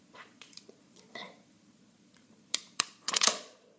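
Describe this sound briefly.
Toothbrush scrubbing teeth in quick back-and-forth strokes, a rapid hissing scrub that stops and starts.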